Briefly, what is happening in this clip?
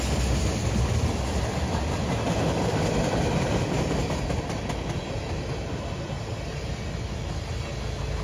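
Tank cars of a freight train rolling past, with a steady clickety-clack of wheels over the rail joints.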